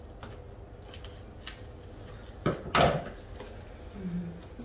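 A few light clicks and taps of small items being handled, the loudest pair about three seconds in.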